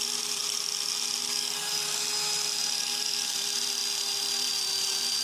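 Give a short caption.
Corded electric drill running.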